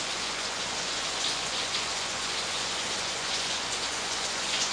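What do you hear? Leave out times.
Small waterfall splashing and trickling down rock in a gorge: a steady rush of falling water with scattered drips and splashes.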